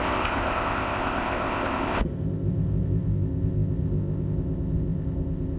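Drilling rig running steadily, its engine hum under the noise of the turning drill rod. A little over one and a half seconds in, the sound abruptly turns into a dull, muffled low rumble as the recording drops into slow motion.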